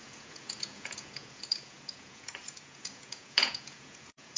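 Light, irregular metallic clinks and ticks of a spoon against a stainless steel bowl while spices go onto the meat, the sharpest clink a little past three seconds in.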